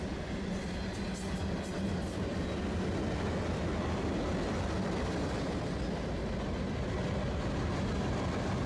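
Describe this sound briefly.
CSX freight train's cars rolling past: a steady rumble and clatter of wheels and cars.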